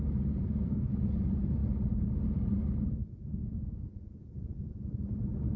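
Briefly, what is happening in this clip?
Car cabin noise at highway speed: a steady low drone of engine and tyres on the road.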